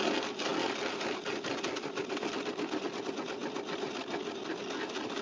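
Cheap low-power drill press running with a Forstner bit boring into plywood: a steady motor hum under the scratchy, rapidly ticking sound of the bit cutting chips.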